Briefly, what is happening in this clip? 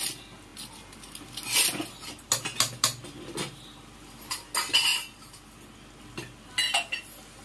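Spoons clinking against plates and bowls.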